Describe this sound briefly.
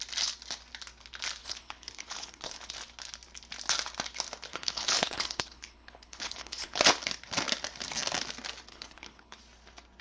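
Wrapper of a trading-card pack crinkling and tearing as it is opened by hand, in irregular bursts.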